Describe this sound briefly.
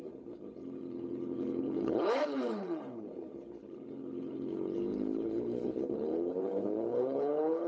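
Kawasaki Z800's inline-four engine running through a Lextek CP8C carbon slip-on silencer, revved while standing still.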